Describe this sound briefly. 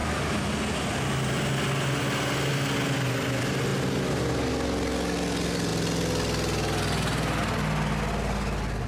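Road traffic crossing the tracks.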